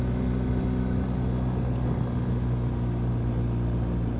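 BMW R1250GS Adventure's boxer-twin engine running steadily as the motorcycle rides a gravel trail at about 50 km/h, under a steady rush of road noise. A single sharp click about two seconds in.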